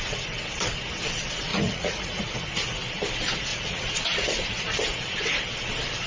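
Ink brush writing on rice paper: a few faint, scattered taps and light scratches as the strokes are made, over a steady faint room hum.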